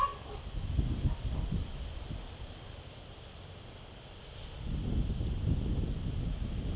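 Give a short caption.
Steady, high-pitched chorus of insects, with gusts of wind rumbling on the microphone now and then.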